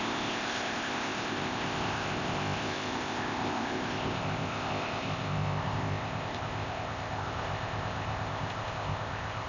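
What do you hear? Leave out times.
Diesel engine of a truck-mounted crane running under load as it works the hoist, its revs rising and falling.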